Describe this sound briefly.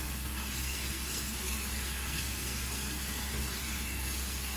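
Water running steadily from a bathroom sink tap, with hands washing under the stream during wudu ablution. It starts abruptly at the opening and holds an even, hissing level throughout.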